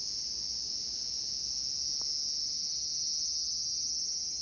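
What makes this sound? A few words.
cicada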